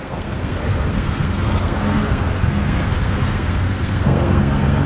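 Jet ski engine running with a steady low hum, wind buffeting the microphone and water noise around it; the engine grows louder about four seconds in.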